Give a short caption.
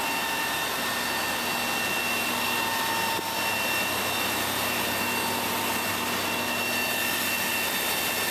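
Fire engine's engine driving its water pump, a steady mechanical drone with a constant whine over it.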